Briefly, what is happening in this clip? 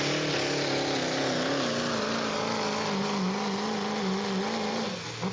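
Turbocharged diesel pickup engine at full throttle under heavy load, dragging a pulling sled, its pitch wavering and sagging slightly as the truck slows.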